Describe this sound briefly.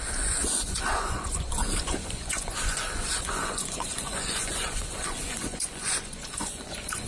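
A person eating with their hands: chewing and lip smacking, a run of short wet clicks.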